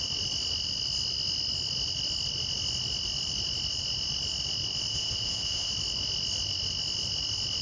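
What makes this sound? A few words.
crickets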